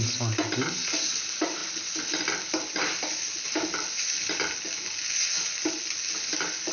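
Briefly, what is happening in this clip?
Shallots, tomato and green chili sautéing in oil in a pan: a steady sizzle, with the spatula scraping and clicking against the pan over and over as the food is stirred.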